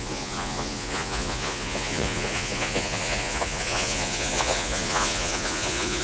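Gravel crunching underfoot and under the tyres of a small Goupil electric utility vehicle as it draws up close alongside, its tyre hiss on the gravel growing louder midway.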